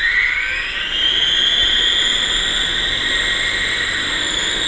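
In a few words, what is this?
RC helicopter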